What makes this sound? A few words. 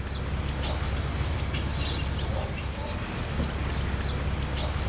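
birds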